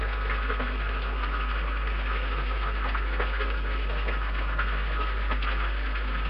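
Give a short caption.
Steady low hum and even hiss of recording noise, with no distinct sounds standing out.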